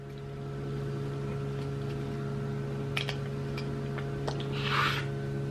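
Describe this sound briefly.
Fork working king crab meat out of the shell.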